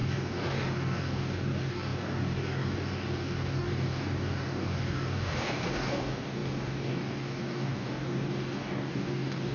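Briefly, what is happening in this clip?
YCM NXV 560A CNC vertical machining center running under power, a steady mechanical hum with a faint high whine and a few light clicks.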